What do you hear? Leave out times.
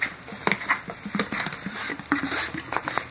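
Great Dane licking and smacking at peanut butter.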